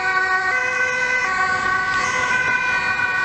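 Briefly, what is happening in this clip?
Sirens of several Dutch emergency vehicles (fire engines, a police truck and an ambulance) sounding together as they pass, overlapping two-tone patterns stepping between pitches.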